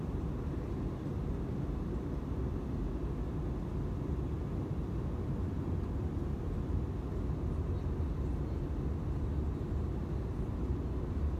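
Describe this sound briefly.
Steady airliner cabin noise in flight: an even rush of engine and airflow sound, heaviest in the low end.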